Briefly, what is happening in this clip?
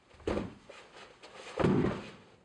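Sudden impacts of a martial-arts demonstration.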